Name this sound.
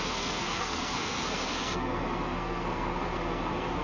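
fountain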